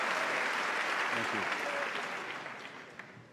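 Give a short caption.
A large audience applauding at length, with scattered voices in the crowd.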